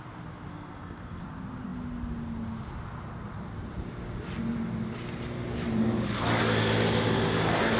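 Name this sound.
car traffic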